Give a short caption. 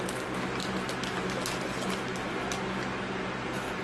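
Foil snack bags crinkling and Xtra Hot Cheetos crunching as they are eaten from the bag: a string of quick, sharp crackles and clicks over a steady low hum.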